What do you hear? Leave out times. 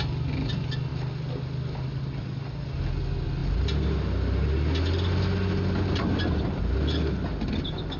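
Solid-axle S10 Blazer's engine running as it crawls a rough off-road trail.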